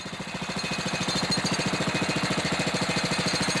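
Engine of a Mobile Drill Minuteman portable drill rig running with a rapid, even pulsing beat, building over the first second and then holding steady.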